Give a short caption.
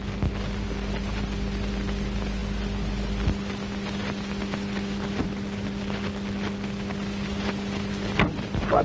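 Worn soundtrack of an old film: a steady crackling hiss over a constant low hum, with scattered clicks and pops.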